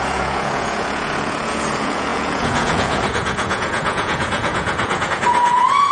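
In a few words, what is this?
model train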